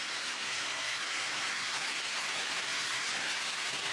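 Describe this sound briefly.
HO-scale model freight train running on the layout track: a steady hiss of wheels and motors that grows louder as the cars pass close by.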